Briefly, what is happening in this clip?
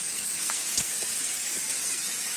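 Steady hiss of rain falling on forest foliage.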